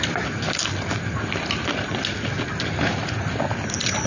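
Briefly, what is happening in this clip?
A metal spoon clicks and scrapes against a plate, and the paper food wrapper crinkles during eating.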